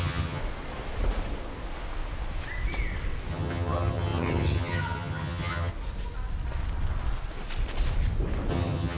Walking in the streets of Friedenau on New Year Eve, fireworks have already started here and there, few people in the streets, angry policeman (Roland R-07+CS-10EM)
31 December, 22:30